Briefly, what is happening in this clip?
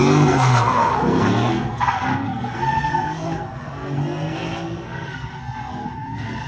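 Pickup truck engine revving up and down over and over while its rear tyres screech and spin through burnout donuts.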